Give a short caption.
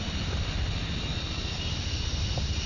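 Steady low outdoor rumble with a faint hiss over it, no distinct events.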